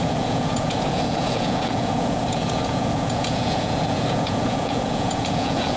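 Steady low hum and hiss of room tone, with faint, irregular ticks scattered through it.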